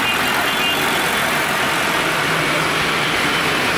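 Tractor engines running steadily as the tractors drive slowly past one after another, first a small vintage tractor and then a large modern one.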